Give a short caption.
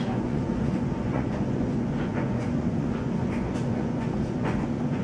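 Steady mechanical hum with a low constant tone, with faint light clicks scattered through it.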